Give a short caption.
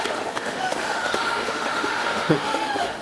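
A group of people shouting and yelling together as they run, a long held cry of many voices.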